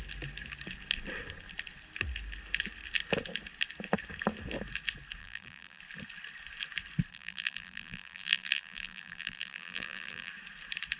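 Underwater sound on a rocky reef, heard through a camera housing: a dense, irregular crackle of sharp clicks over a faint hiss, with a couple of dull low thumps in the first seconds.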